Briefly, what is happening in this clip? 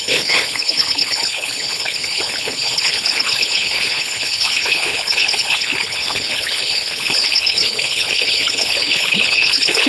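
Muddy pond water trickling and sloshing as a man wades waist-deep and sweeps a long-handled hand net through it.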